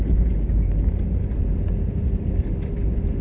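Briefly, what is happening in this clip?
Cabin noise of an Airbus A320neo, with Pratt & Whitney PW1100G engines, on its landing rollout.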